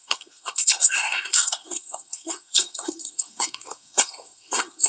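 Close-miked chewing: an irregular run of short mouth smacks and clicks, several a second, from people eating a meal.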